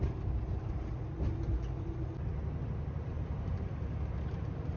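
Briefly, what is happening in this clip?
Semi truck's diesel engine and road noise heard from inside the cab at highway speed.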